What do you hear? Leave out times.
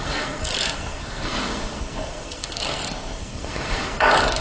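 Hand ratchet wrench clicking in short, irregular runs as bolts are run down into a steel car chassis.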